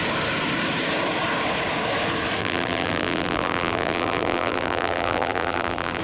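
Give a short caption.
Airbus A330-200 jet airliner with GE CF6-80E1 turbofans taxiing past at low thrust.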